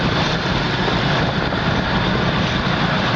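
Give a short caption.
Diesel passenger train running along the line, heard from inside a carriage at an open window: a steady rumble of wheels and wind over a low engine hum.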